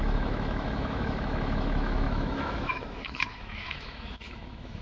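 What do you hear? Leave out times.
A vehicle engine idles with a steady hum while the metal hook and line of a winch are unhooked, with occasional clinks.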